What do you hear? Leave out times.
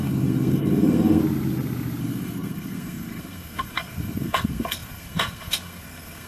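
A motor vehicle drives past.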